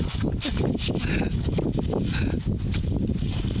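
Wind buffeting the microphone: a steady low rumble broken by irregular thumps.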